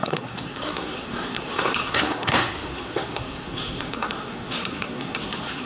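Handling noise from a phone camera being moved around: irregular clicks and taps, louder around one and a half seconds in, over a faint steady hum.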